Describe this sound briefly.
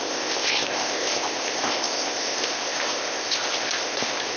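Shallow stream running over rocks in a steady rush, with scattered sharp clacks of footsteps on the wet river stones.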